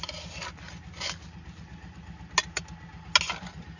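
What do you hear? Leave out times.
Metal spatula scraping and clinking against a metal pan and enamel plates while fried fish roe is served out.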